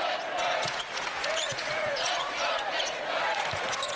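Arena game sound on a hardwood basketball court: a basketball being dribbled, with several knocks, short sneaker squeaks and a steady crowd hum behind them.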